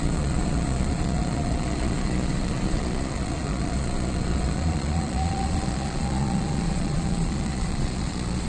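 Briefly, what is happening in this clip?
Two-stroke V12 diesel engine of an M62-class diesel locomotive running with a steady low drone while shunting slowly.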